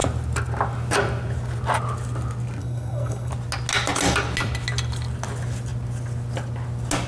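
A flathead screwdriver prying plastic caps out of a Toyota Tacoma's frame: scattered clicks and light scrapes, with a quick run of sharp clicks about three and a half seconds in and one more sharp click near the end.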